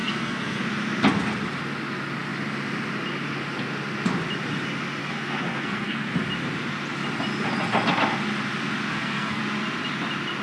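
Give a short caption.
Hitachi hydraulic excavator's diesel engine running steadily, with sharp metallic clanks at irregular intervals.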